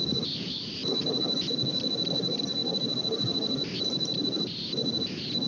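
A steady high-pitched tone that runs almost without a break, over low background noise.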